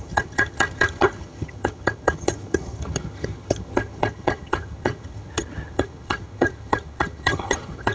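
Knife being batoned through wood with a wooden baton to split kindling: sharp wooden knocks, about 25 in all, a few half a second in quick runs.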